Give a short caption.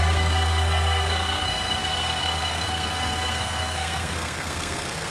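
Road traffic at a level crossing: car engines running as the waiting cars pull away after the barriers rise.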